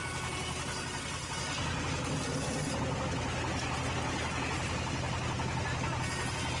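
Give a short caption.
Homemade bandsaw ripping a teak plank lengthwise: a steady machine hum under the continuous hiss of the blade cutting through the wood.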